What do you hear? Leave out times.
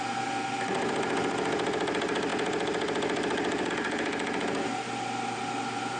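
Milling machine running with a boring head whose offset cutter is cutting a cam profile into half-inch steel drill rod.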